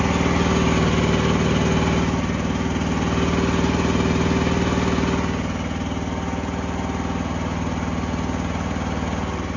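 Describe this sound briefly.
Chinese QH12 mini excavator's engine running steadily just after being started.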